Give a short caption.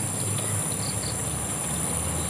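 Steady, high-pitched chorus of insects over a faint low rumble of outdoor background noise.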